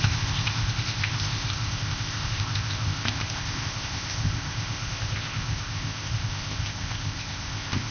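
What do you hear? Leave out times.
Flour-and-cornstarch-coated chicken pieces deep-frying in oil in a pan: a steady sizzle with scattered crackles.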